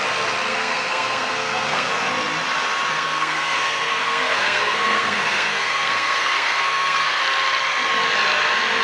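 Handheld angle grinder running steadily with a disc on the edge of a granite slab, shaping and polishing the moulded edge: a steady high whine over a hiss.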